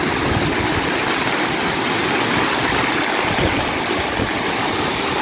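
Muddy floodwater of a swollen, overflowing river rushing loudly and steadily.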